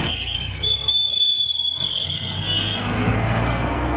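Road traffic with motor vehicle engines running, and a shrill high tone lasting about two seconds, starting about a second in. From about three seconds in, the steady low engine sound of an auto-rickshaw being ridden.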